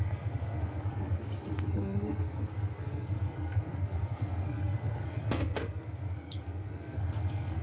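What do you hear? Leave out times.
Gas stove burner running under a wok with a steady low rumble.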